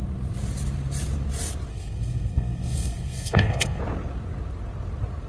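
Aerial firework shell bursting about 1.2 km away: one sharp bang a little past halfway, then a fainter crack, over a low steady rumble.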